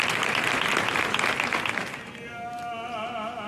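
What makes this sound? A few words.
crowd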